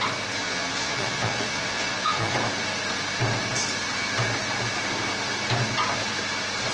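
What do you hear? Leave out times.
Hand-cranked honey extractor spinning honeycomb frames in its stainless steel drum to fling the honey out.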